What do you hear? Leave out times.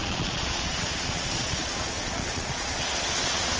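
Ocean surf breaking and washing up the beach, swelling and easing, with wind rumbling on the microphone.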